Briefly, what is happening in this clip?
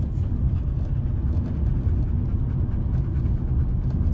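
Steady low rumble of a car driving along a city street, heard inside the cabin: engine and tyre noise.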